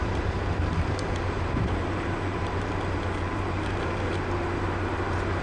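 Construction machinery running: a steady low diesel engine drone, with a few faint clicks over it.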